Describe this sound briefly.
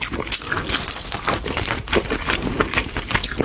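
Close-miked eating of king crab: crunching of shell, sucking meat out of the legs and wet chewing, a dense run of clicks and crackles with a few louder bursts.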